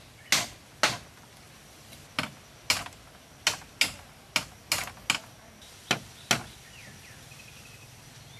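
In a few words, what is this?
hatchet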